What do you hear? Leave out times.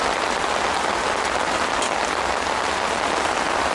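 Steady rain falling on a tent shelter's fabric roof, an even hiss with scattered individual drops.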